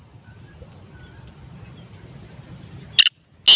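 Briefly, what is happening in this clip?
Caged francolin (teetar) calling loudly.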